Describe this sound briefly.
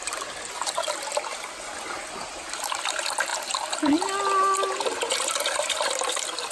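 Stream water splashing and trickling as a plastic basket of small fish is dipped and tipped into the shallow current.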